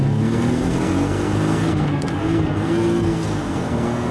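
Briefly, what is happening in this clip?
Nissan 300ZX Twin Turbo's 3.0-litre twin-turbo V6 heard from inside the cabin while driving.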